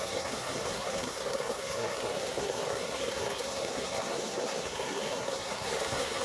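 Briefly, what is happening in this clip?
Shallow muddy stream rushing steadily over small drops in an earth bank.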